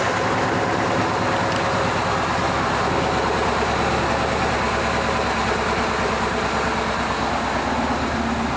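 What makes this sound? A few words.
motorcycle engine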